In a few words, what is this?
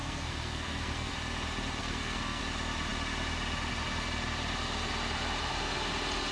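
tractor snowblower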